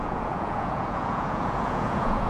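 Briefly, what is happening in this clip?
Articulated lorries, a Renault T tractor unit among them, driving past close by: diesel engine rumble and tyre noise.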